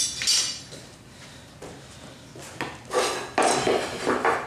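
A metal square clinking and scraping against plywood as it is picked up and laid in place: a few sharp clicks near the start, then a run of clattering scrapes about two and a half seconds in.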